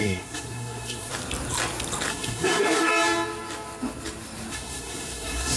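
A vehicle horn honks once, a steady blast lasting about a second near the middle.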